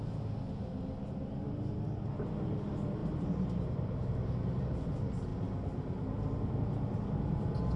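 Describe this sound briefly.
Mercedes-Benz O 530 G Citaro G articulated bus under way, its diesel engine and ZF automatic gearbox running with the engine pitch rising several times as it pulls away and changes gear.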